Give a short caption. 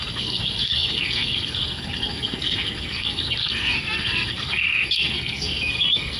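Many wild birds chirping and twittering at once: a dense, continuous chorus of short, high calls, with single louder chirps standing out now and then.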